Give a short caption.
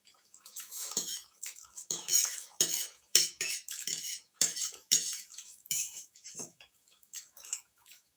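Two people eating chow mein: forks clinking and scraping on plates in quick, irregular strokes, with noodles being slurped.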